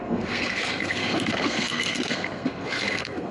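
Spinning reel being cranked in several short bursts, a whirring crank with small clicks, as a hooked Spanish mackerel is wound in to the boat.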